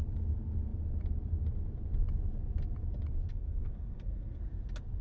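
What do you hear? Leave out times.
A car driving, heard from inside the cabin: a steady low engine and road rumble, with a scattering of small sharp clicks and rattles.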